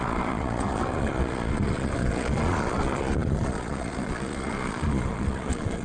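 Wind buffeting the microphone in gusts, the strongest about three and a half seconds in, over the steady running of a boat engine at low speed.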